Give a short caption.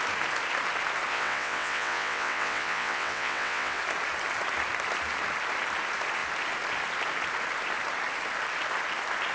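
A large audience applauding steadily, sustained throughout with no letup.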